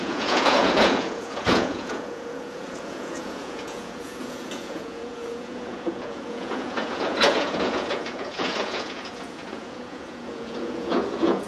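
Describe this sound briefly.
Caterpillar 336F LN excavator working, a steady machine din with scraping and three sharp knocks spread through it.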